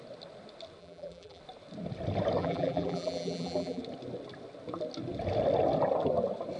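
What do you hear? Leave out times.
Scuba diver breathing through a regulator underwater: a hiss on each inhale.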